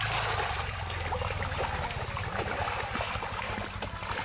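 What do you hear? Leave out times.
Continuous splashing, gurgling and crackling of water churned by a dense school of hybrid magur (walking catfish) thrashing at the surface while feeding.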